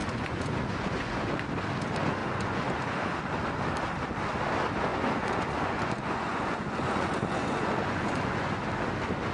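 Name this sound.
motorcycle ride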